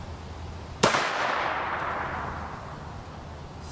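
A single 9mm gunshot from a 16-inch-barrel carbine about a second in, a sharp crack followed by an echo that fades over about two seconds.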